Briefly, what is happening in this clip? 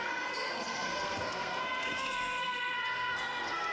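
Basketball dribbled and bouncing on a wooden gym floor during play, under a sustained sound of several held tones that drift slightly in pitch.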